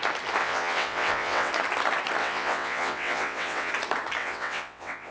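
An audience applauding, starting suddenly and dying away near the end.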